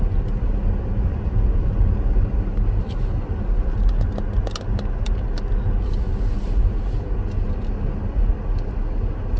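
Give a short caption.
Car on the move: a steady low rumble of engine and road noise.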